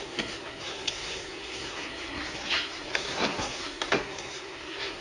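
Cardboard shipping box flaps being folded open and handled, giving a few scattered scrapes and knocks of cardboard, with a faint steady hum underneath.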